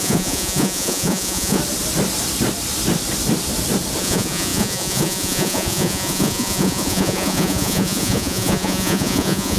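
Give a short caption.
GWR 5600 class 0-6-2T steam tank locomotive 5643 starting away with its train. A steady hiss of steam comes first.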